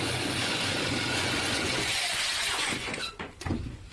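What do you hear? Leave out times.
Corded Black & Decker jigsaw cutting through OSB sheathing, its blade buzzing through the board. It runs in five long stretches, with four short stops between them.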